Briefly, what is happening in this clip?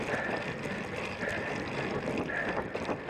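A cyclocross bike being ridden over a rough course, its tyres rumbling and the frame rattling, with sharp knocks from bumps and steady wind noise on the microphone.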